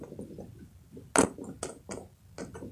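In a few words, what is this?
carpet scratching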